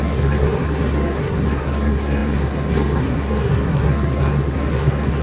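Steady low hum of room background noise, with faint brief rustles of a silk saree being spread out and lifted.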